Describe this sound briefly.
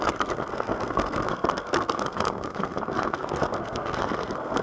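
Bicycle tyres rolling on a rough asphalt path with a steady rushing noise.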